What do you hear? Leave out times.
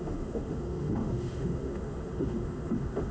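Water lapping against a bass boat's hull.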